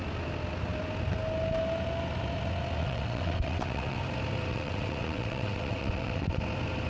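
Bosch Serie 6 8 kg inverter front-load washing machine running its 600 rpm spin cycle on a silk saree: a steady low hum with a faint motor whine. A few short knocks come about halfway through and again near the end.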